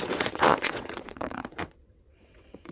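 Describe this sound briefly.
Plastic and paper packaging crinkling and tearing as a parcel is unwrapped by hand, in long spells of rustling with short pauses between.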